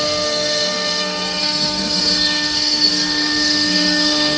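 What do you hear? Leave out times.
CNC router spindle running with a steady whine as its bit cuts through an MDF sheet.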